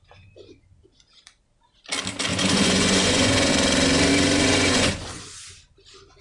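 Electric sewing machine stitching a shirt's folded hem. It starts a little over one and a half seconds in, runs at steady speed with a fast, even stitch rhythm for about three seconds, then stops suddenly, leaving only faint rustling of the cloth.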